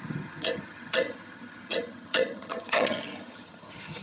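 Click-type torque wrench clicking over on the sawmill's blade-tension bolt: about five sharp clicks, roughly one every half second, the loudest near three seconds in. Each click is the wrench reaching its 25-pound setting, reached with only one finger's pressure.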